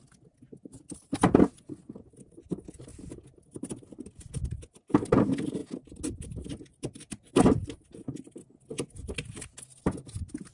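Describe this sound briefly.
Masking tape being smoothed onto a steel vise jaw, cut along its edge with a hobby knife and the excess peeled away: irregular crinkling, scraping and small clicks.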